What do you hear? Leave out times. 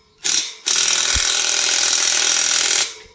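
Cordless drill running on a metal implement frame: two short blips of the trigger.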